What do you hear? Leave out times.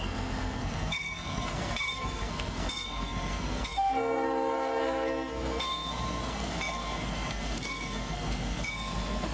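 Nathan Airchime RS-3L three-chime locomotive horn on a CSX diesel sounding a series of blasts as the train passes.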